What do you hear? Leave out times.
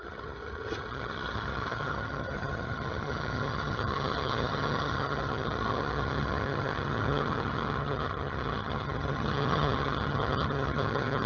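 Bumoto Regnum maxi-scooter running on the road.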